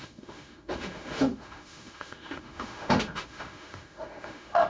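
Scattered knocks and bumps as a plastic gallon jug of milk is fetched and handled, with one sharp knock near the end, the loudest sound.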